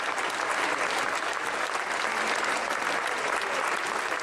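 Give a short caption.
Large audience applauding steadily, a dense, unbroken clatter of many hands clapping.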